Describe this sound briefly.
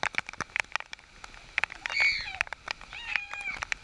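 Heavy rain, with drops striking close to the microphone as many sharp, irregular ticks.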